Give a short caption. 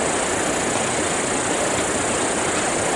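Steady outdoor ambience: an even rushing hiss with a constant high-pitched drone above it, no distinct events.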